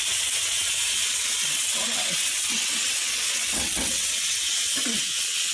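Instant Pot electric pressure cooker venting steam through its opened steam release valve, a loud, steady hiss. This is a manual quick release, letting out the pressure after the broccoli has cooked.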